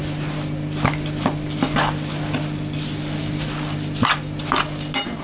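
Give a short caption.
Metal spoon stirring dry rolled oats and flour in a bowl: a soft scraping.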